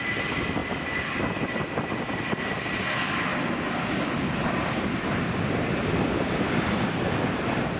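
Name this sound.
jet engine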